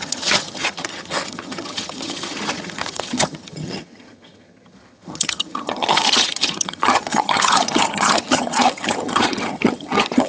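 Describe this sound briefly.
A fried soboro bun filled with sweet potato being torn open close to the microphone, its crumbly fried crust crackling.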